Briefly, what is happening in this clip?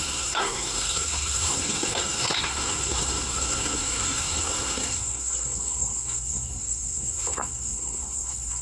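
Insects drone steadily on one high note.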